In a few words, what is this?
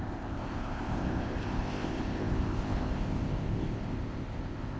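ocean waves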